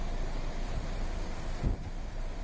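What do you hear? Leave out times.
Cyclone-driven surf crashing and churning against a sea wall, a loud, steady rush with heavy wind buffeting the microphone and a deep rumble.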